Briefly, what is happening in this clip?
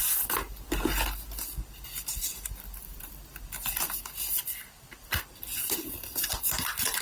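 Cardboard packaging and paper handled close up: light taps and clicks on the box insert.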